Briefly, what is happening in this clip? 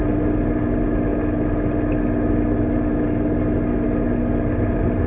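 Steady machine hum of an aquarium tank's water pumps and filtration, heard through the water: two constant low tones over an even rushing noise.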